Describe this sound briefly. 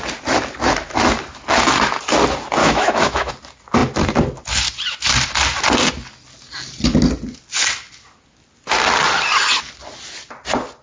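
Chef's knife shredding a savoy cabbage on a wooden cutting board: fast runs of crisp cuts, each stroke ending in a tap on the board. Later come slower, quieter single cuts through a cucumber.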